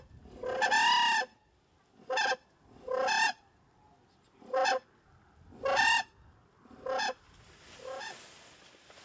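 A flock of cranes calling in flight: about eight loud rolling calls, some long and some short, about a second apart, the last one fainter.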